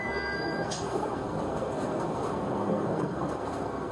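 KiHa 100 diesel railcar standing at a platform with its engine idling, heard from inside at the front of the car. A steady running noise, with a thin high tone that stops about a second in and a few short clicks.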